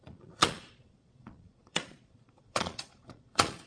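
Hard plastic carrying case being shut: the lid comes down with a sharp knock, then its two front latches are snapped closed in a few sharp plastic clicks.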